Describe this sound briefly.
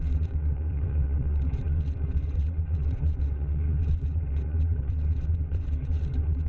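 Steady low rumble of wind and road noise on a bicycle-mounted GoPro Hero's microphone while riding, with cars passing close alongside and scattered small clicks.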